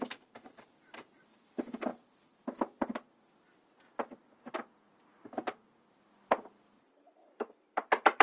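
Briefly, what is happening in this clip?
Claw hammer tapping fine nails through thin plywood into a hardwood board: runs of quick light taps with pauses between, a few sharper blows among them.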